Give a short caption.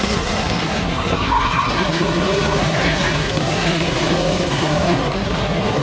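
Racing kart engine running hard over loud rushing noise.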